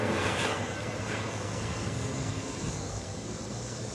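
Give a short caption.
Tail end of a freight train of autorack cars rolling past on the rails, its steady wheel-and-car rumble fading away as the last car recedes.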